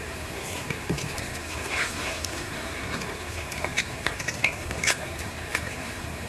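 A domestic cat chewing blades of cat grass: irregular crisp crunches and clicks, the sharpest about a third of half a second in and twice around four and a half seconds in.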